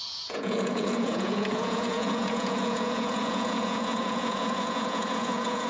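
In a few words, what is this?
toy washing machine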